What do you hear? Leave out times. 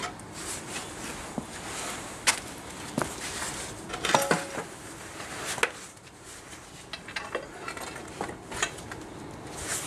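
Scattered metallic clinks and knocks as steel shims and the drive-shaft flange are handled on their mounting bolts.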